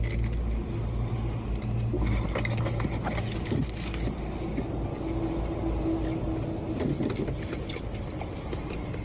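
Steady low rumble inside a car, with paper burger wrappers crinkling now and then as two people eat.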